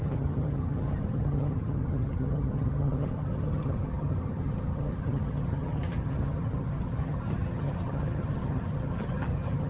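Steady low engine drone heard from on board a moving vehicle, loud and unbroken, with a faint click about six seconds in.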